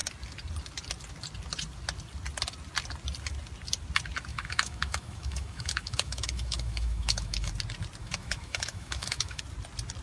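Hedgehogs, a mother and her young, crunching and chewing dry kibble from a dish: a faint, quick, irregular patter of small crisp crunches.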